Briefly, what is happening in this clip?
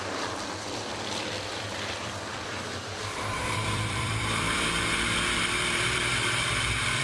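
Race trucks' diesel engines running flat out, with a steady low drone.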